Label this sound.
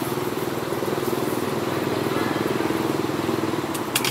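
leaves rustling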